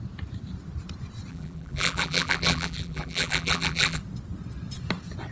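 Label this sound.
rasp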